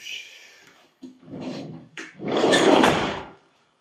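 A van's sliding side door being pulled shut: a few short knocks and rustles, then one longer, louder rolling slide that peaks about three seconds in.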